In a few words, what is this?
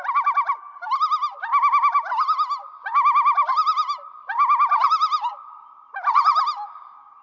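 animal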